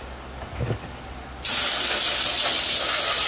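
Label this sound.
air blow gun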